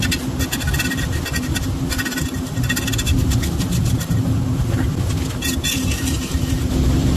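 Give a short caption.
A hand tool scraping and tapping irregularly on wet concrete as a floor patch is feathered and levelled, over a steady low hum.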